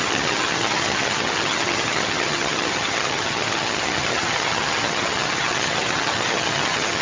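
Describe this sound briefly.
Steady rain falling: an even, continuous hiss with no single drops or gusts standing out.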